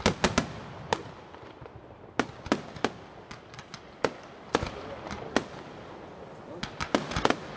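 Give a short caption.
Bruscella Fireworks aerial display: many sharp bangs of bursting shells in quick, irregular succession, over a continuous crackle.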